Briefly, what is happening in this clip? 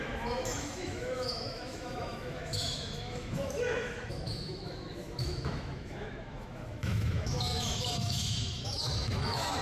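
Basketball being dribbled on a hardwood gym floor, with players' and spectators' voices echoing in the large gym.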